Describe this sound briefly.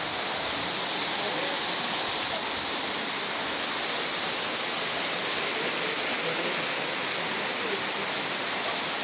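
Waterfall pouring down a rock face onto stones and shallow water: a steady, even rush of falling water.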